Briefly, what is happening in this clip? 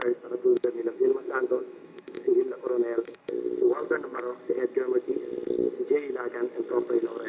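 Speech from an old film soundtrack, thin and muffled, with scattered crackles and clicks.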